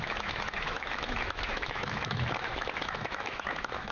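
Audience applauding steadily: dense clapping from many hands.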